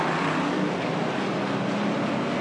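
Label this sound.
race car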